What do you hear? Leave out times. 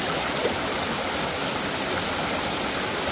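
Small shallow stream running over stones: a steady rush of water.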